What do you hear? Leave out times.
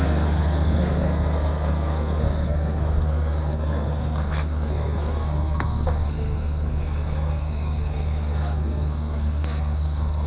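Insects shrilling steadily in a high, unbroken drone, over a steady low hum, with a few faint clicks.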